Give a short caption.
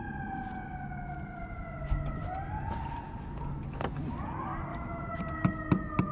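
An emergency vehicle's siren wailing.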